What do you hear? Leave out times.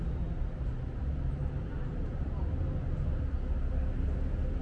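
Steady rumble of busy city road traffic below an elevated walkway, with engines running continuously.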